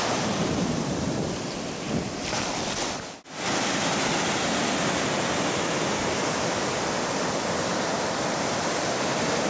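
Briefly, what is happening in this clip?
Ocean surf breaking and washing up a sandy beach, swelling and fading with each wave.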